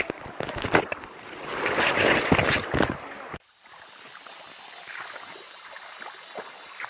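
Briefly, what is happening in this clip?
River water rushing and sloshing through the gaps of a bamboo raft.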